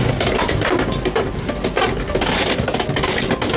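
Two Beyblade X spinning tops, Leone Claw and Weiss Tiger, spinning in a clear plastic stadium: a steady whir broken by many sharp, irregular clacks as the tops strike each other and the stadium walls.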